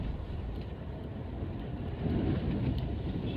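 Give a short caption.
Car driving on a wet road, heard from inside the cabin: a steady low rumble of engine and tyres, with a few faint clicks, as it drives into a road tunnel.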